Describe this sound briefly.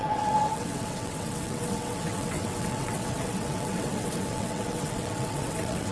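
Cylindrical grinding machine humming.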